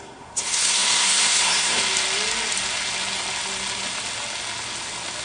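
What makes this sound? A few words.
frying oil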